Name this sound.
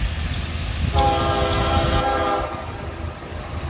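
train horn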